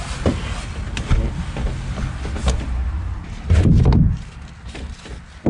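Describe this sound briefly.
Scraping and knocking of a wooden stick worked against the inside of a fiberglass boat hull.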